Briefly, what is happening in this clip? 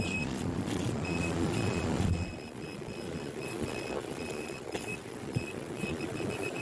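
Handheld metal detecting pinpointer beeping in short, repeated high beeps as it is probed through loose soil toward a buried metal target.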